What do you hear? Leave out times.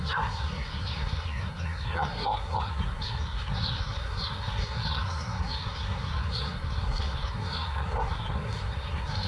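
Outdoor ambience cutting in suddenly after dead silence: small birds chirping over a steady low rumble.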